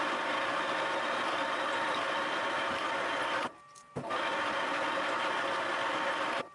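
Thiel Duplex 158 milling machine running steadily while a twist drill bores into a cast iron (GG25) workpiece. The sound cuts out briefly about three and a half seconds in and again near the end.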